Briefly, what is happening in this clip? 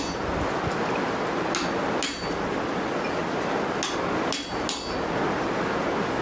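Hand hammer striking a chisel held on a red-hot mild steel bar on the anvil, cutting decorative lines: short, ringing taps, irregularly spaced and often in quick twos and threes, over a steady hiss.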